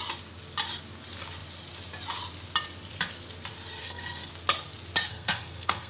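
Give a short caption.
Minced garlic sizzling in melted butter in a stainless steel wok, while a metal spatula stirs it, scraping and clinking against the wok in sharp, irregular strikes that stand out above the steady sizzle.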